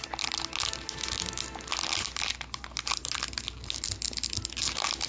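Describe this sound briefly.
Plastic wrapper of a Krabby Patty gummy candy crinkling in dense, irregular crackles as it is handled and picked open, along with chewing.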